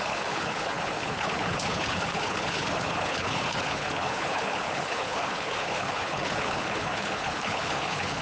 Poznan, Mateckiego Street - cloudburst
cloudburst on Saturday early afternoon. quite a commotion outside of the window. rain tumbling with wind. heavy drops banging on the window sill.